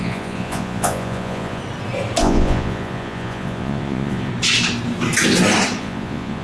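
A few sudden knocks and clatters over a steady low hum: a light click, then a knock, then two louder clatters a little past the middle.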